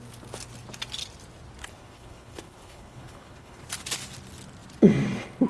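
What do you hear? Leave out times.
Light rustling and crackling of dry leaves and grass as a Persian kitten moves through them, in a few short scattered bursts.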